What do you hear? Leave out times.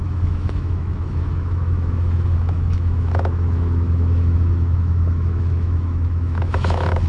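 A steady low hum, with scattered clicks and light knocks from a fishing rod and spinning reel being handled aboard a kayak.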